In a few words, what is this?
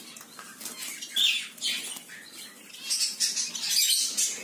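finch wings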